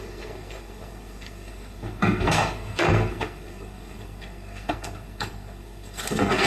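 Kitchen handling noises: a plastic measuring jug set down on the counter, with two short clattering bursts about two and three seconds in, and one more brief burst near the end.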